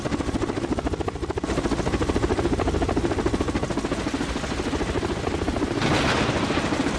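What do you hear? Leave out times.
Helicopter rotor sound with a steady, fast blade chop over a constant engine noise.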